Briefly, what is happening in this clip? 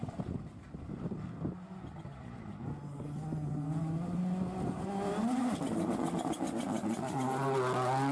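Ford Puma Rally1 rally car's 1.6-litre turbocharged four-cylinder engine, driven hard on gravel. The revs climb and drop again and again through gear changes, over a noisy hiss.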